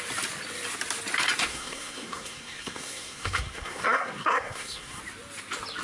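A dog barking twice in quick succession, about two-thirds of the way through, over faint farmyard background noise.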